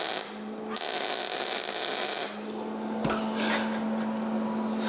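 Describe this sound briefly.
Longevity Migweld 140 MIG welder arc crackling on thin steel hand-truck tubing in two welds.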